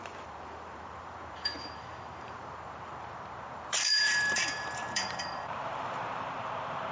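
A disc golf disc crashes into the metal chains of a basket about three and a half seconds in, loud, with the chains jangling and ringing for about a second and a half. A faint metallic clink comes a couple of seconds earlier.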